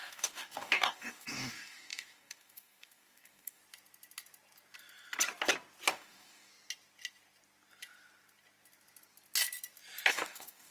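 Small metal parts of a dismantled fridge thermostat clinking and clicking as it is handled and turned over on a workbench, in a few scattered clusters. A faint steady hum from a washing machine runs underneath.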